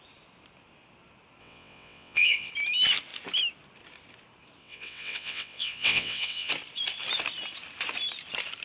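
Juvenile bald eagle wings flapping and rustling at the nest, starting suddenly about two and a half seconds in with high chirping calls, then more flapping, rustling and chirps after a short lull: a fledgling coming back to the nest.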